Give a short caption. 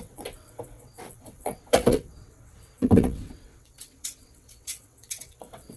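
Metal hand tools being picked up and used, including locking pliers: a series of sharp metallic clinks and knocks.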